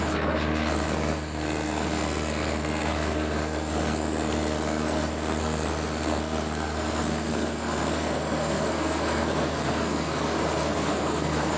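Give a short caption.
Aermacchi MB-308 light aircraft's piston engine and propeller running at takeoff power through the takeoff roll and climb-out, heard from inside the cockpit: a loud, steady drone.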